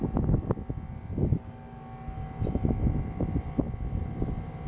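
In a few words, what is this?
wind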